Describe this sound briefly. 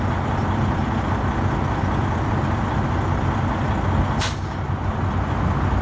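Heavy diesel truck engine idling steadily.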